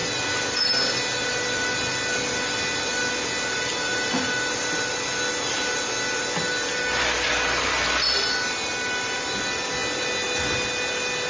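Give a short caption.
CNC lathe running.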